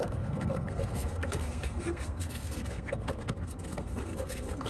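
Rubber intake air tube being worked onto the throttle body by gloved hands: faint rubbing with many small light clicks from the tube and its hose clamps, over a low steady background rumble.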